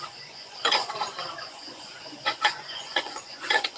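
Sharp metal clicks and taps of a GY6 scooter's kick-start spindle and gears being fitted by hand into the crankcase cover: one loud click about a second in, then a scatter of lighter clicks in the second half.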